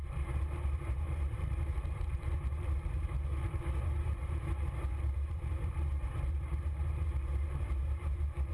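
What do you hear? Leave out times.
Steady low rush of wind buffeting the microphone of a camera mounted on a road bicycle riding at speed, mixed with road noise.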